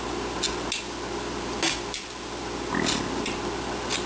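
Small detail carving knife cutting into a wood carving: a few short clicks and soft scratches of the blade in the wood, over a steady low hum.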